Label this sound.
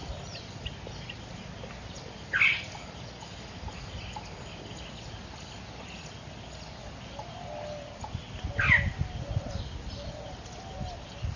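elephant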